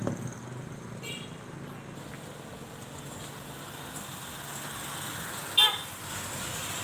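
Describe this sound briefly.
Road traffic going by.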